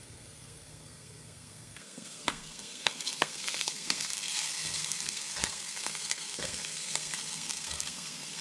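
Chopped smoked salmon and green onion frying in a nonstick pan, sizzling, with a silicone spatula stirring and scraping and a scatter of small clicks against the pan. The sizzling starts abruptly about two seconds in; before that there is only a faint steady hum.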